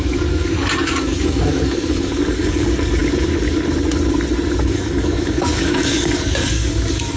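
Thick chicken curry boiling hard in an open aluminium pot over a wood fire, a steady bubbling rumble. A ladle clinks against the pot a few times about five and a half seconds in as it is stirred.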